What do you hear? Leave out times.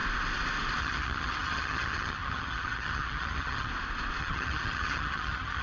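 Sports toboggan runners hissing steadily over the snow of a toboggan run, with low rumble and irregular knocks from bumps in the track.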